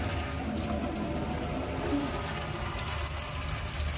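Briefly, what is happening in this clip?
Water running steadily from a tap and hose, splashing into a stainless steel sink.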